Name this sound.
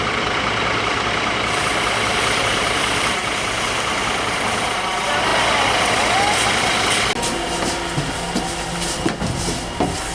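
bus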